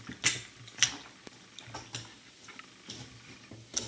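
Thick slimy gunge dripping and smacking on sneakers: irregular short wet clicks and squelches, about five or six in four seconds.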